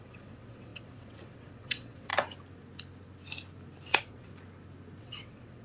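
Someone biting into and chewing crunchy food: about ten short, crisp crunches at irregular intervals, over a faint steady hum.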